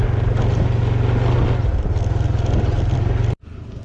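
Motor scooter's small engine running steadily while being ridden. It cuts off suddenly about three and a half seconds in.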